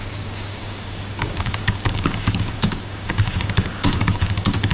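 Typing on a computer keyboard: a quick, uneven run of key clicks starting about one and a half seconds in.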